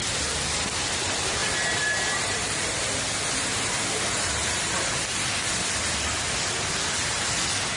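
Steady rushing hiss of falling water from a pool's mushroom fountain and play-structure sprays, splashing onto the water.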